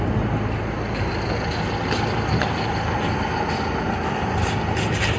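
City street traffic noise: a steady rumble of motor vehicles with a low hum, and a few short clicks from about one and a half seconds in.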